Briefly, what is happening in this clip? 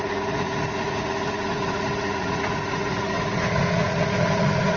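Milling machine's spindle and motor running at a steady speed: a constant hum with several fixed tones and a faint high whine.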